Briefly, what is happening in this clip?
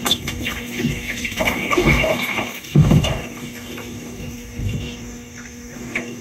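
Water being poured into a glass mason jar, faint, with a few light knocks of the glass along the way.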